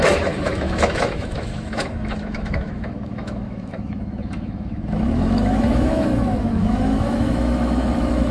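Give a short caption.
Cat GC25K propane forklift's engine running.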